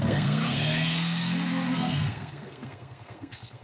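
A vehicle engine accelerating close by, loud and rising slightly in pitch for about two seconds, then dropping away, with a steady low engine pulse left in the background.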